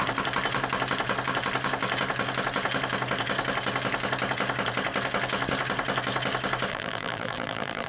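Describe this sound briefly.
Homemade tin-can Stirling engine running over candle flames, clattering in a rapid, even rhythm as it spins a flywheel belted to a small generator.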